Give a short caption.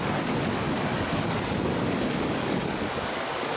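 Shallow rocky river rushing over rapids, a steady dense roar of white water, with wind buffeting the microphone.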